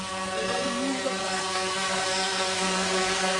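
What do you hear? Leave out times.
Quadcopter drone hovering overhead, its propellers giving a steady buzz that grows louder as the drone comes close.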